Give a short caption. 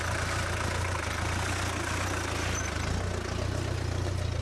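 Four-wheel-drive vehicle engine running at low speed while crawling up a rough, rocky track: a steady low hum under a noisy wash.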